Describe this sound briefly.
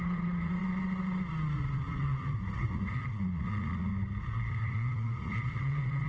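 Rotax Max Junior 125cc two-stroke kart engine heard from on board, revs climbing steadily along the straights and dropping sharply several times as the kart brakes for corners.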